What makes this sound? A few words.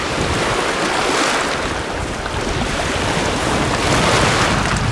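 waves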